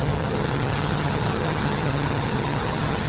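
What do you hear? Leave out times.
Steady traffic rumble of cars on a city street, with a faint steady hum.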